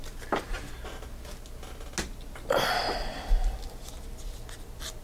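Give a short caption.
Baseball trading cards and packs being handled on a tabletop.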